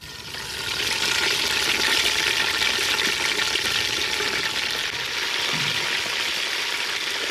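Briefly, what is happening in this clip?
Raw chicken pieces sizzling in hot ghee in an aluminium pot.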